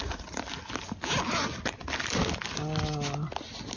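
Plastic bags crinkling and rustling as hands rummage through a packed picnic bag, with a short steady voiced sound from a person about three seconds in.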